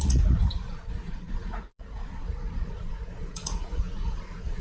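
Computer mouse clicking twice, about three seconds apart, over a steady low background rumble.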